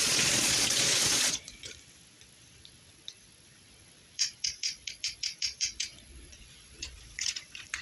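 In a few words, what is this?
plastic bag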